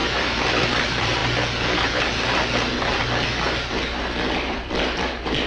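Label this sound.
electrical apparatus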